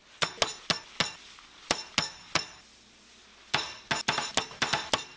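Raw fish paste being slapped down hard onto a plastic-covered wooden cutting board, in two runs of sharp slaps, the second run quicker. The paste is being beaten to drive the air out and make it sticky and springy for fish balls.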